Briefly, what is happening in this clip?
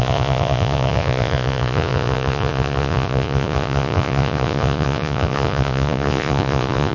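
A 1955 Vincent Black Knight's 998 cc V-twin idling with an even beat, just after starting.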